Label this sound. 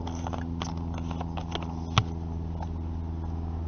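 engine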